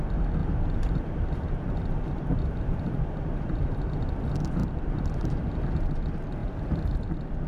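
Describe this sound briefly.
Steady road and engine noise of a moving car, heard from inside the cabin.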